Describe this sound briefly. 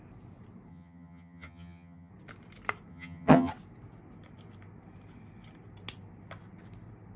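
Hands handling a small plastic battery-powered gadget: scattered clicks and taps of its case and battery compartment as a battery is fitted.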